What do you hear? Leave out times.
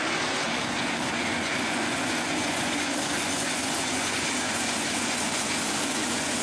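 A field of dirt late model race cars, their V8 engines running together as the pack circles the dirt oval, making a loud, steady, dense drone.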